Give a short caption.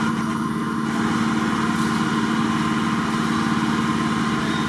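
Small motorcycle engine idling steadily, a constant hum that does not change in pitch.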